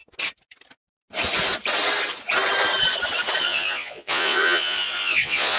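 Corded electric drill boring into a steel strip: a few handling clicks, then the drill runs under load from about a second in, with a brief break just after the middle before it bites again.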